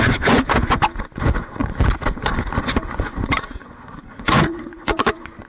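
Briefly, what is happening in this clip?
Loud rustling, knocks and thumps of handling noise on a body-worn camera as its wearer runs and tumbles over snow and leaf litter.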